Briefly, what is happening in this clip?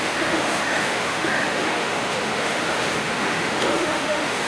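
Rice and dal being mixed by hand on a steel plate: soft, wet squishing over a steady hiss.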